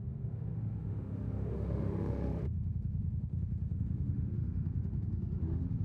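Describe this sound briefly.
Can-Am Outlander ATV engine revving under heavy load while the quad is bogged down in deep mud.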